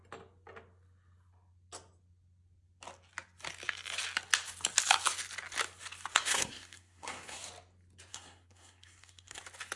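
A few light clicks, then from about three seconds in, packaging crinkling and tearing in dense, irregular bursts for several seconds as a figure is unwrapped.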